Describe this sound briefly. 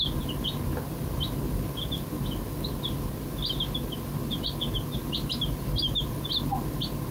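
Silver Laced Wyandotte chicks peeping.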